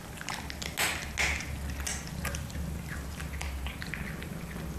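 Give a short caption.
Scottish Fold cats crunching dry kibble.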